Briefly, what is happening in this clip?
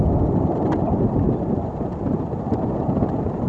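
Military fighter jet flying overhead.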